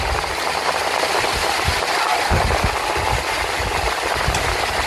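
Steady hiss of background noise, with a few soft low thumps about two and a half seconds in.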